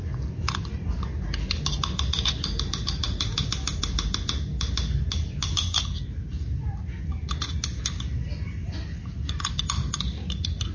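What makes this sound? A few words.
spoon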